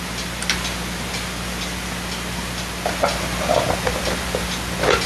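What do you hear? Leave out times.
Light plastic clicks and knocks of a clear plastic onion-saver dome being fitted and pressed down onto its base.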